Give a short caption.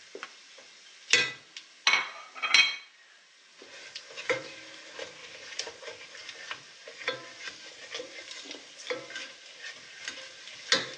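Pork and ginger sizzling in hot oil in a pot while a spatula stirs and scrapes them around.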